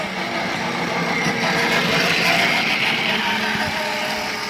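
A children's battery-powered ride-on toy motorcycle driving across paving tiles, a steady running sound that swells a little midway.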